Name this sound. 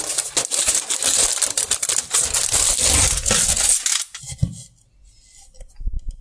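aluminium foil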